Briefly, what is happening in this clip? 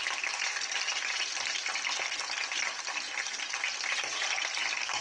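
Lamb liver sizzling and crackling in hot oil in a cast-iron frying pan, with the occasional scrape and tap of a metal spatula turning the pieces.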